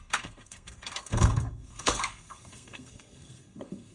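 Door handle and latch clicking, then a heavy thump about one and a half seconds in as the door is pushed open, followed by another sharp click.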